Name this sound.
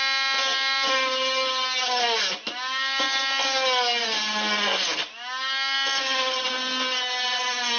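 rotary tool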